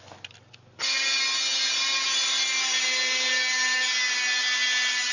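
Small corded rotary tool switched on about a second in, its high whine steady as it cuts through a car fender along a line of tape.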